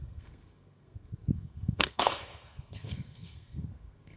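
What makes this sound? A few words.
slingshot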